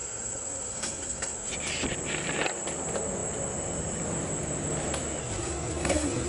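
A car engine getting steadily louder as a vehicle approaches, over the steady high-pitched chirring of crickets. There are a few short rustles in the first few seconds.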